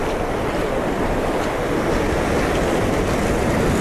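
Ocean surf breaking and washing up the beach, a steady rush of noise, with wind on the microphone.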